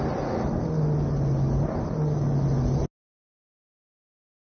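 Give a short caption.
Onboard sound of a bracket-racing dragster's engine. It runs steadily.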